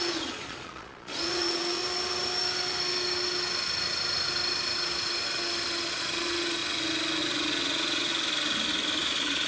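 Battery-powered hydraulic crimping tool's motor pump running as it crimps a lug onto a heavy power cable: a short run that winds down and stops about half a second in, then a long steady whine whose pitch slowly sinks as it presses, cutting off at the end.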